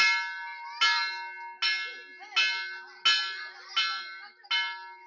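Brass temple bell rung over and over, with a sharp strike about every three-quarters of a second. Each ring carries on into the next, so the tone never dies away.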